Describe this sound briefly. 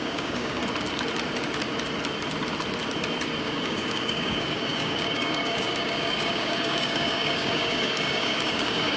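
HO-scale model Conrail Dash 8-40CW diesel with an MRC sound decoder.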